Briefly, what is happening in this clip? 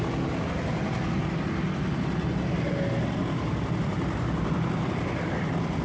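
Truck engine running with street traffic around it.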